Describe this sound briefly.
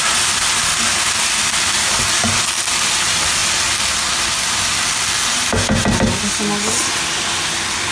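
Shredded cabbage and carrots sizzling in a hot pan while being stirred and turned with a spatula.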